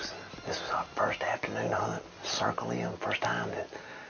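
A man speaking in a hushed whisper.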